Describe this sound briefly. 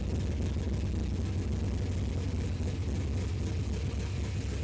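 1968 Chevy C10 pickup's engine idling steadily, heard through its exhaust with ceramic-coated headers.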